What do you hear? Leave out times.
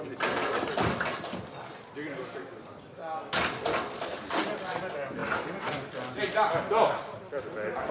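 Indistinct voices of several people talking over one another in a large room.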